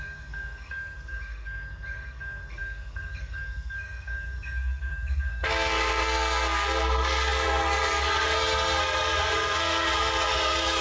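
A grade-crossing bell dings rapidly, about two and a half strokes a second, over the low rumble of an approaching Amtrak diesel locomotive. About five and a half seconds in, the locomotive's multi-chime air horn sounds one long, loud chord.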